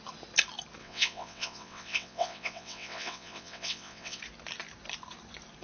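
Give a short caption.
Close-miked chewing of boneless Andong braised chicken (jjimdak), with irregular sharp wet mouth clicks and smacks.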